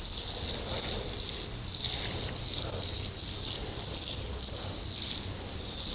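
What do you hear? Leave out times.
Water poured steadily onto a freshly sown vegetable bed, a continuous hiss of water running onto the soil, so it soaks in to the seeds.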